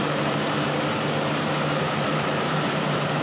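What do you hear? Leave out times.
Automatic atta (wheat flour) mill plant running: a loud, steady machine din with a constant low hum, unchanging throughout.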